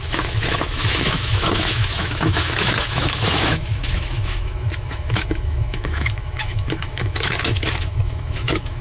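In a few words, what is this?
plastic packaging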